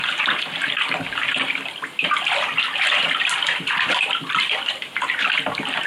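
Water sloshing and splashing in a plastic tub as a wooden stick stirs a salt-and-alum tanning solution to dissolve it.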